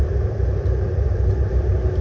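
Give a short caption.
Steady low background rumble with a constant hum, broken by a few short clicks.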